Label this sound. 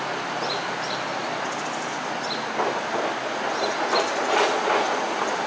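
otters and water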